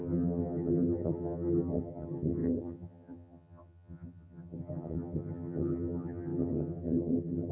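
Muffled underwater rumbling and gurgling of moving water, with faint crackles, swelling twice with a lull between.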